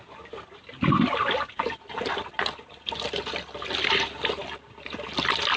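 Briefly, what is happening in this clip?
Water being poured over a person bathing: several louder splashes.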